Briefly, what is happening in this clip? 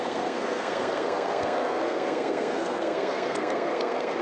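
Police helicopter flying overhead: a loud, steady rotor and turbine noise that holds level throughout.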